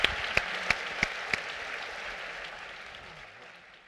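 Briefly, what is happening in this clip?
Theatre audience applauding.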